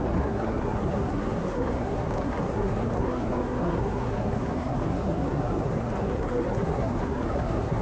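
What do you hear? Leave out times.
Steady rush of wind over a handlebar-mounted phone's microphone as a 2011 Honda VTR250 V-twin motorcycle cruises at about 85 km/h. The engine and tyre noise are blended into the rush.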